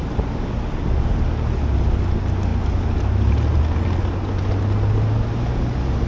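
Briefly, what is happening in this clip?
Street traffic noise heard while walking.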